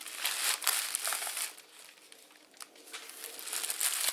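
Plastic bags crinkling as they are handled and opened by hand, with a short lull about one and a half seconds in before the crinkling starts again.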